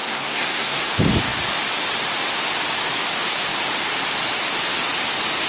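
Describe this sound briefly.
Waterfall pouring over rock steps into a pool: a steady loud rushing of water.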